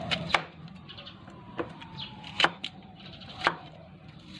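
Kitchen knife chopping spring onions on a cutting board: single sharp chops, about one a second.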